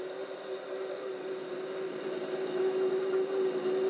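SC2 mini lathe running while a parting tool is hand-fed into a 28 mm aluminium rod, cutting chips, with a steady pitched whine that grows louder about two and a half seconds in.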